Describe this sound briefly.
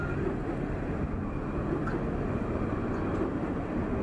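Alstom Citadis 402 tram running past close by on its rails.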